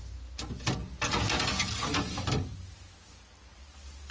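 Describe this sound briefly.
Refrigerator glass shelves and plastic drawers being handled, knocking, rattling and sliding in two stretches of clatter with a short pause between. A steady low hum runs underneath.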